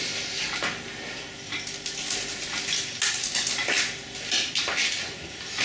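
Dry dirt being flung from a small glass bowl onto a tiled floor, scattering with a hiss and irregular light taps. A few sharper knocks stand out near the middle.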